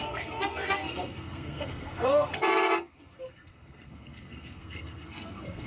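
A bus horn gives one short, loud blast about two and a half seconds in. After it comes the low, steady rumble of the bus, heard from inside its cabin.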